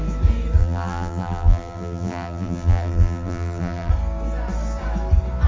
berlin, strasse des - we are heros
surprise for many youngsters at the demo: famous german band Wir Sind Helden gives short beneficial concert